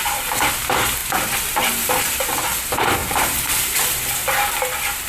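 Chopped green onions sizzling in hot oil in a frying pan while a wooden spoon stirs and scrapes them around. A steady hiss runs under irregular scraping strokes.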